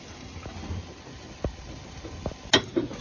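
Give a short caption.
Scattered sharp metallic clinks of cast-iron stove-top rings and a metal poker hook.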